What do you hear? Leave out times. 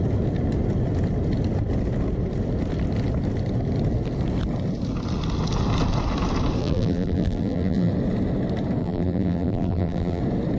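Steady wind rush on the camera microphone mixed with bicycle tyres rolling on wet pavement during a ride.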